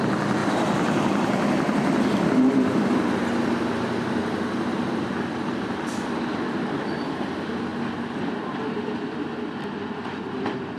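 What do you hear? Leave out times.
Two-car Class 127 diesel multiple unit moving away, its engines running and its wheels on the rails, fading steadily as it draws off.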